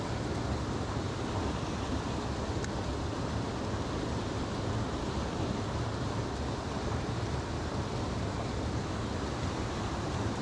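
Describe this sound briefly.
Steady rush of a fast-flowing creek.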